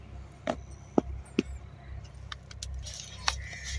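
Scattered small clicks and clinks as plastic containers and a jar lid are handled, about five separate taps, then a light paper rustle near the end as a folded paper packet is opened.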